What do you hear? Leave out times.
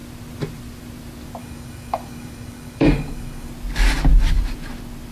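Handling noise from assembling an RC beadlock wheel.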